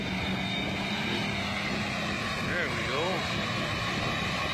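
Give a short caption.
Off-road 4x4's engine revving hard under load as it ploughs through a deep mud and water hole.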